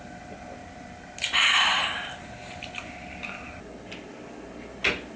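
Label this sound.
slurping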